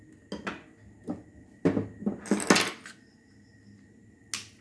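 Metal hand tools, a screwdriver among them, clinking and knocking on a wooden tabletop as they are handled and set down. There are several separate short knocks and clinks, the loudest near the middle.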